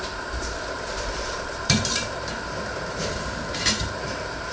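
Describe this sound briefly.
Cookware and utensils clattering.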